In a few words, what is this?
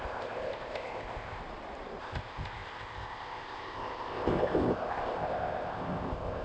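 ocean waves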